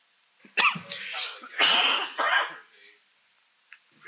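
A man coughing, a short fit of about three loud coughs starting about a second in, from being unwell with a cold.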